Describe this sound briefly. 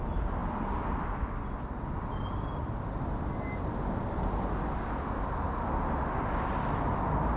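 Car driving at low town speed: steady engine and tyre noise with a strong low rumble.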